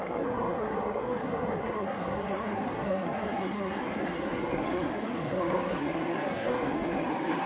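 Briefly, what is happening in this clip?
Madrid Metro 7000-series electric train running into a station: a steady rumble of wheels and motors, with the motor whine falling in pitch as it brakes.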